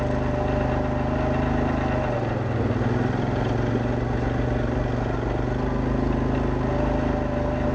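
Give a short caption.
ATV engine running steadily while the ATV is ridden along a gravel trail.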